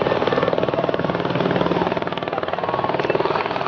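Helicopter coming in to land close by, its rotor blades beating rapidly and evenly over the steady sound of its engine as it settles toward the ground.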